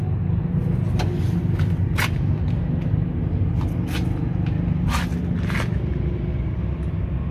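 Steady low engine drone, with a few brief scrapes and clicks over it.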